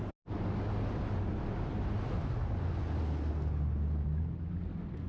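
Small fishing boat under way on its motor: a steady low engine drone with water rushing past the hull and wind buffeting the microphone. The sound cuts out for a split second about half a second in.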